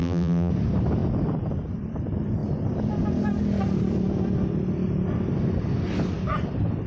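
Motorcycle engine running steadily while riding in street traffic, with road and wind noise. A few short, higher-pitched sounds stand out near the end.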